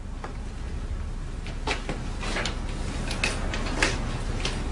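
Metal parts of a working model of an ancient Roman cheiroballistra (repeating hand catapult) being worked by hand: a handful of sharp, irregularly spaced clicks and clacks over a low steady hum.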